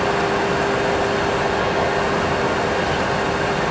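Steady cockpit noise of a Boeing 737 Classic full flight simulator in the climb: simulated jet engine and airflow sound, an even rush with a constant hum.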